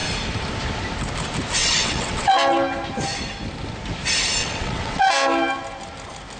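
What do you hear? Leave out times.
Freight locomotive air horn sounding four separate blasts over the rumble of the approaching Kankakee, Beaverville & Southern diesel locomotives.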